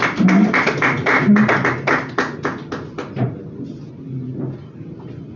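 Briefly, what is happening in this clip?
A small audience clapping briefly.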